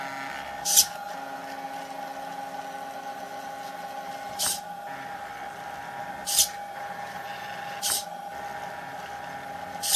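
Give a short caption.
Stepper motors of a small DIY sphere plotter running as it draws on a Christmas bauble: a steady high whine, with lower motor tones starting and stopping as the axes move.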